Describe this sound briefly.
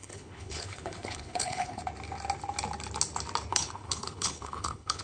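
Watermelon smoothie poured from a blender jug into a tall glass over ice cubes, the pouring note rising in pitch as the glass fills, with ice clinking against the glass.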